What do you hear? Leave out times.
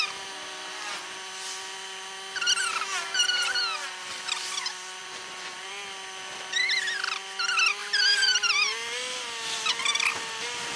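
Motorcycle being ridden on a flat tyre.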